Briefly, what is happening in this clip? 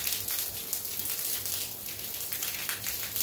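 Rain falling during a thunderstorm: a steady hiss with frequent, irregular close drop hits.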